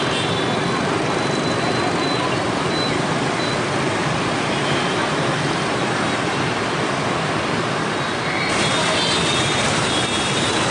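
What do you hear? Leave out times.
Dense motorbike and scooter traffic streaming through an intersection: a steady wash of many small engines and tyres.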